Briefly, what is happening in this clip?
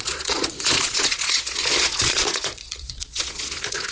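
Black plastic wrap and packing tape crinkling and tearing as they are pulled off a parcel and slit with a utility knife, in irregular bursts with short pauses.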